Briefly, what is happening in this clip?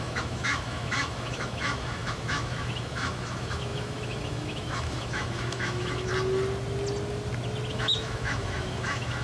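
Waterfowl calling.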